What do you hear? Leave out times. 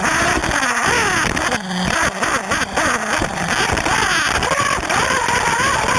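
1/8-scale nitro RC buggy's Alpha Dragon glow engine, heard from on board, revving up and down over and over as the buggy races, with frequent knocks and rattles from the chassis.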